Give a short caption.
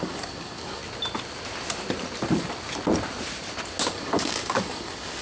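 Footsteps of people hurrying out through brush and undergrowth.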